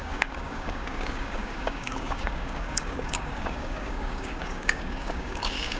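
Close-miked chewing of a soft pastry, with many short wet mouth clicks over a steady low rumble. A metal spoon scoops from a paper tray, and another spoonful goes into the mouth near the end.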